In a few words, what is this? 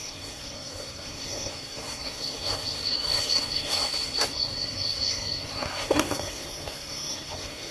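insect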